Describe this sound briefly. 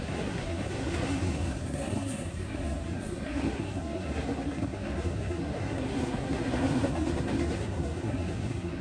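Union Pacific double-stack intermodal train's well cars rolling steadily past: a loud, even running noise of steel wheels on the rails that does not let up.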